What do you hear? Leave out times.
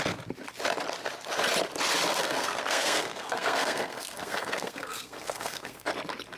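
Close-miked eating sounds of fast food: crunchy bites and chewing, one after another without pause.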